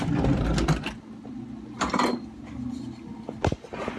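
Light clicks and taps of kitchen handling at a stainless-steel pot of boiling water as a bundle of dry spaghetti is fed into it, with one sharp knock near the end.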